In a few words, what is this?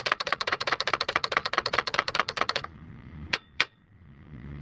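ticking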